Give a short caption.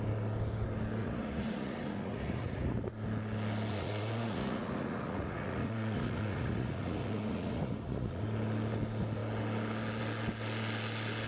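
Case IH 1455 XL tractor's six-cylinder turbo diesel running hard and steady under heavy load through a stainless straight-pipe exhaust, pulling a Maschio subsoiler working about 60 cm deep. A loud exhaust note holds one even pitch.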